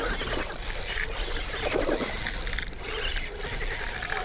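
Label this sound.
fishing reel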